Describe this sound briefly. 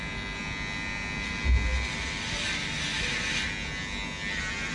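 Cordless electric hair clippers buzzing steadily while trimming short hair at the back and sides of a man's head.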